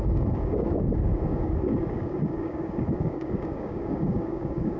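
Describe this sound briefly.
Wind buffeting the microphone of a camera riding along on a moving bicycle.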